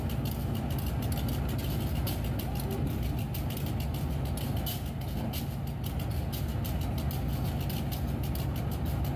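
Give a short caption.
Diesel locomotive engine idling steadily, a low even hum, with a fast crackle of fine clicks over it.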